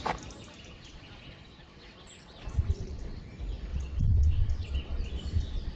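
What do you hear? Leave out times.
Small birds chirping and calling.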